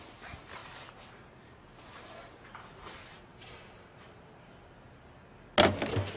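A thrown ball lands with one sharp knock and a couple of quick rattles about five and a half seconds in. A person's long, high shout follows straight after.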